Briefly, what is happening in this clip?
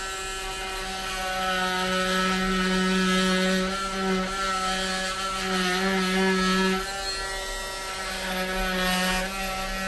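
Electric oscillating cast saw running in a steady buzz while cutting open the cast on a broken forearm.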